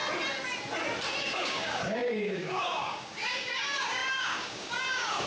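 Children in the audience shouting and yelling in high-pitched voices, in a large echoing hall, with a deeper adult shout about two seconds in.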